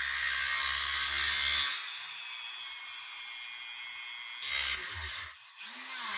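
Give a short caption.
Handheld rotary tool with a thin cutting disc spinning with a steady high whine, cutting into the plastic housing of an LED bulb along the seam of its lens.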